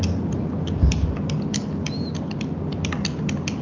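Calculator keys pressed one after another, a quick irregular series of small clicks, as a short sum is keyed in.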